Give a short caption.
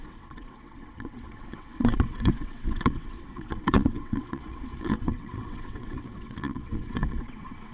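Sailing dinghy under way: water rushing and splashing along the hull with wind noise, broken by frequent short knocks.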